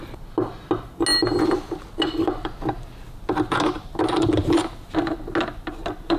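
Irregular metallic clinks and knocks from a tubular box spanner and tommy bar working the nuts on a Harley-Davidson WLA star hub, with one ringing metal tink about one and a half seconds in.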